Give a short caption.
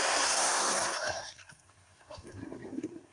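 Seawater washing against the rocky shoreline.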